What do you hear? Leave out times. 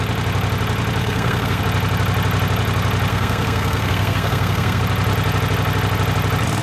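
Honda CX500's V-twin engine idling steadily while its carburettors are synchronised.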